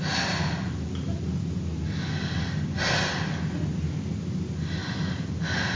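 A young woman breathing deeply in and out through her mouth for a stethoscope check of her lungs: three breaths, each a short rushing inhale followed by an exhale, over a steady low hum.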